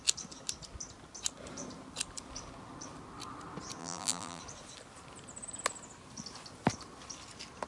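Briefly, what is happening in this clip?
Scissors snipping through horse tail hair as the ends of the tail are trimmed.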